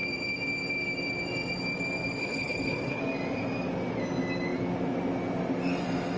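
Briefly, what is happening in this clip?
JR West 115 series electric train rolling past, its wheels squealing.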